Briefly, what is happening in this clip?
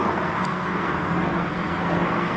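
Continuous road traffic noise from passing cars. Engine hum and tyre noise run steadily, and the hum shifts in pitch from time to time.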